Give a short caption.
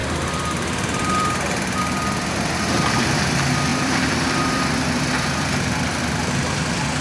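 Heavy diesel engines of a dump truck and excavator running steadily.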